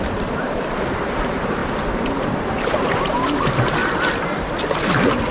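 River water rushing steadily as people float on inner tubes. From about halfway there are splashes and people's voices calling out.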